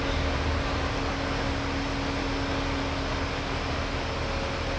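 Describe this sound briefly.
Heavy machinery engine, most likely the mobile crane's diesel, running steadily with a low rumble while it lifts a load.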